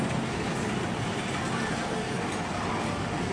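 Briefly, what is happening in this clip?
B&M inverted roller coaster train climbing its lift hill: a steady mechanical rumble with a few faint ticks, over the chatter of people nearby.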